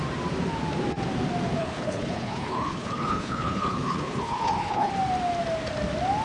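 A siren wailing: a single tone that climbs quickly, then slides slowly back down, about every four seconds, over steady background noise.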